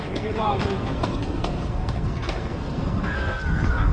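Ballfield ambience: distant players' voices and calls, including one drawn-out call near the end, over a steady low wind rumble on the microphone, with a few sharp clicks scattered through.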